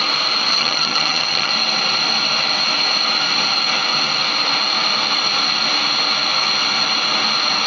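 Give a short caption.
MAPP gas torch flame hissing steadily as it heats the evaporator's copper tubing to braze a refrigerant leak shut.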